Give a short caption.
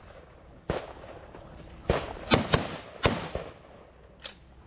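Rifle fired repeatedly on a shooting stage. The shots come singly and in quick pairs at an uneven pace.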